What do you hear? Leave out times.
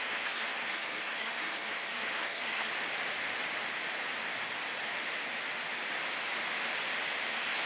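Rain falling steadily at night, a loud, even hiss.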